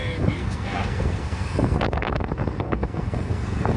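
Auto rickshaw's small engine running steadily as it rides through traffic, heard from inside the open cabin with wind on the microphone. A run of short sharp knocks or cracks comes in from about halfway.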